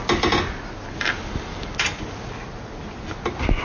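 A few light metallic clicks and taps from handling a galvanized steel garage door track section and a ratchet and socket: a quick cluster about half a second in, then single ticks spread out after.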